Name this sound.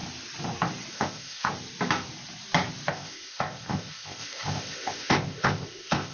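frying pan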